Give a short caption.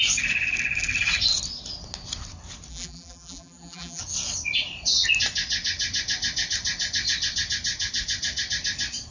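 A bird singing: short high chirps.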